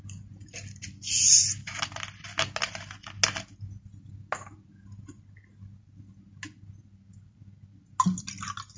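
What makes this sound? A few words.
soda bottle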